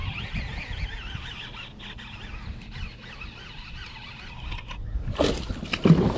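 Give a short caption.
Baitcasting reel being cranked to reel in a hooked bass, a steady whirring from the reel's gears.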